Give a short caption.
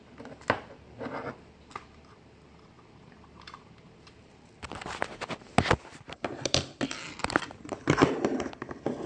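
Handling noise from a hard plastic phone holster and its small metal bolt and nut being fitted: a few scattered clicks and knocks.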